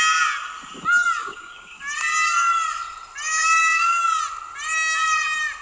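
Peacock calling, a series of about five loud, wailing calls, each rising and then falling in pitch and lasting under a second, repeated roughly once a second.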